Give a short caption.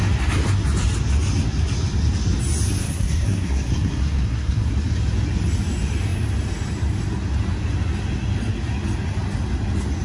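Herzog ballast hopper cars rolling past at close range: a steady rumble of steel wheels on rail, with ballast pouring from the open hopper gates onto the track bed.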